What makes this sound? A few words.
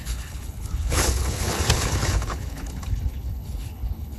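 paper bag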